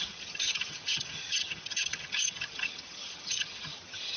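Socket ratchet clicking in short bursts, about two a second with a pause near the middle, as the brake caliper's mounting bolts are run in.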